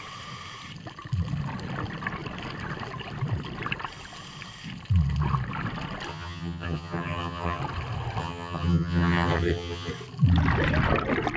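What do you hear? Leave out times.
Scuba diver breathing through a regulator underwater.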